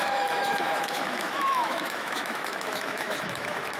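Audience applauding: many scattered hand claps over crowd noise.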